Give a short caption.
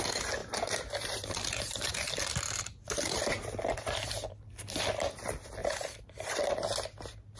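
Close-up handling noises from black-gloved hands working objects near the microphone.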